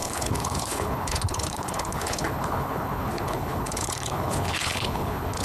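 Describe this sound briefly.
BMX bike's rear hub ratcheting as it coasts, a rapid clicking that comes in spells over a steady outdoor noise.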